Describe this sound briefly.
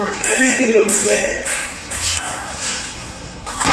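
Table tennis rally: the ball clicks back and forth off the rubber-faced paddles and the table top in quick, irregular hits, echoing in a large hall.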